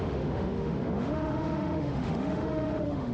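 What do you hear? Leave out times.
A crowd of sport motorcycle engines running at idle, with several riders blipping their throttles over and over. Many overlapping revs rise and fall at different pitches throughout.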